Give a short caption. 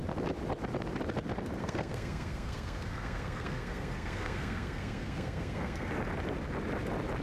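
Wind buffeting the microphone of a camera mounted on the outside of a car driving on a gravel road, mixed with tyre and road noise.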